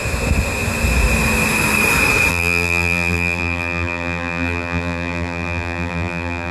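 PKP Intercity electric multiple unit slowing along the platform, its brakes squealing in one steady high-pitched tone that is loudest one and a half to two and a half seconds in, over the rumble of the passing cars. A high hiss above it cuts off suddenly about three and a half seconds in.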